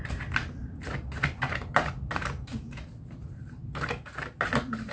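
Tarot cards being handled and shuffled: light, irregular clicks and flicks of card on card.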